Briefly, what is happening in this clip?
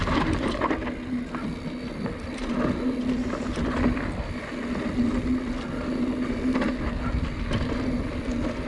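Mountain bike riding rough dirt singletrack: tyre noise on dirt, frequent short knocks and rattles from the bike over bumps, and wind on the microphone, over a steady low hum.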